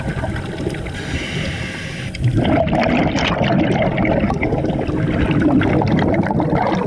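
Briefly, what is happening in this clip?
Scuba diver breathing underwater through a regulator.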